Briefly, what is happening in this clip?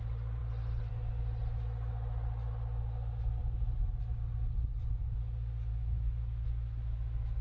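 John Deere four-cylinder turbodiesel engine driving a 1200 gpm irrigation pump at 40–45 psi, heard from about a quarter mile away as a steady low drone with a fainter steady hum above it.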